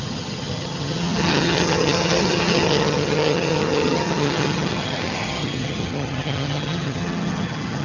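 A supercharged drag car's engine revving hard in a burnout. About a second in, the pitch climbs and is held high for a few seconds with tire-spin noise. About five seconds in, it drops back to a low idle with a couple of small blips.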